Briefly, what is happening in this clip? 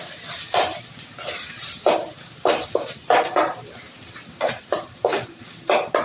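A metal spoon scrapes and clinks against a metal pan while stirring thick masala paste as it fries in oil until the oil separates.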